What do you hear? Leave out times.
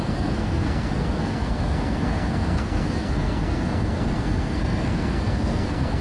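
Steady roar inside the cabin of an Airbus A321 on approach to land: engine and airflow noise heard from a window seat over the wing, even and unbroken.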